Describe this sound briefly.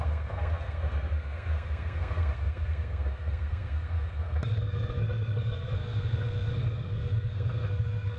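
Subaru Outback at speed on a gravel and dirt track, heard from on board: a steady engine drone under the rumble and rattle of tyres and suspension over the gravel.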